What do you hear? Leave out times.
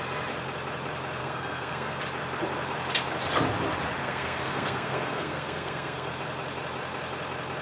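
Truck diesel engine idling steadily.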